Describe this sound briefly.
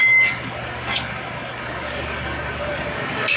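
Tableware clinking.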